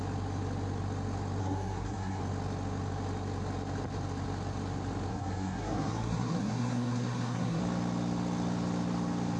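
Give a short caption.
Car engine powering a wooden jukung riverboat, running steadily at low revs.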